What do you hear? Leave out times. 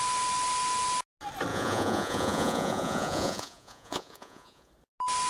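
Video-glitch transition effect.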